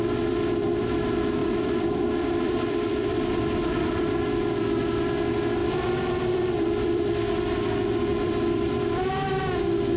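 FPV quadcopter's motors and propellers giving a steady whine while hovering, with the pitch dipping and wavering briefly about nine seconds in as the throttle changes.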